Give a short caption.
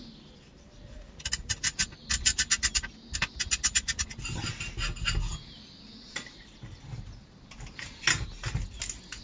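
Metal parts of a rusty vintage camping stove being handled and pulled apart: rattling, scraping and clunking of the cooking ring and burner drum against the fuel tank.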